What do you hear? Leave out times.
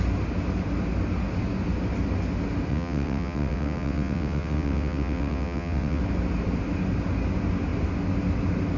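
Siemens P2000 light rail vehicle running along the track, heard from inside the operator's cab: a steady running noise of wheels on rails and the car's equipment.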